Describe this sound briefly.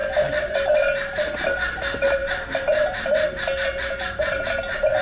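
Cattle bell clanking as the animal wearing it moves: one ringing metal note struck again and again at an uneven pace.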